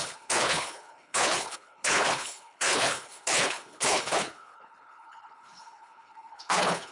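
Repeated heavy blows smashing the sheet-metal case of a Lenovo desktop computer used as a phone-system PBX: about ten sharp metallic clangs, with a ringing that hangs on between strikes. Seven come in a fast run, then a pause of about two seconds, then three more.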